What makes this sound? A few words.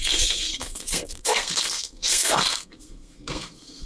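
pouring drink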